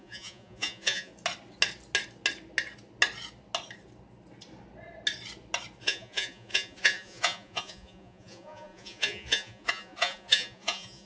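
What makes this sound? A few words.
spoon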